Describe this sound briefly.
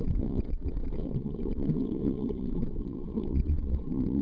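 Muffled underwater sound from a camera held below the surface: a continuous low rumble of water moving around the housing, with some low wavering hums.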